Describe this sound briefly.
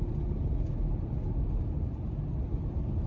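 Steady low road rumble of a van driving, heard from inside the cabin.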